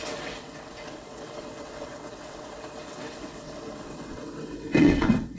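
A spoon stirring a thick pepper base in a stainless steel pot, then a faint steady sizzle as it fries. Near the end a glass pot lid clanks onto the steel pot twice, about a second apart, as it is set down to cover the pot.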